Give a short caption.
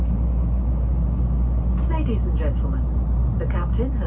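Steady cabin noise of an Embraer E190 jet airliner in cruise: engine and airflow drone with a strong low hum.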